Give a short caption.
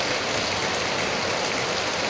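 Steady rain falling on trees and grass: an even hiss, with a few sharper drip ticks here and there.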